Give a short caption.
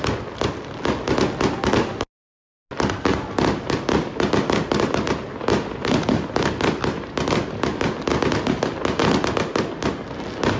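Aerial fireworks display: a dense, continuous run of crackling and popping bangs from bursting shells.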